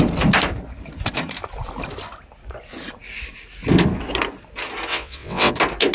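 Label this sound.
fish handling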